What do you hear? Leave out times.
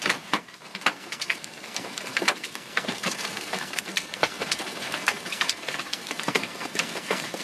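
Hailstones falling and striking, a dense irregular patter of sharp clicks and ticks over a steady hiss.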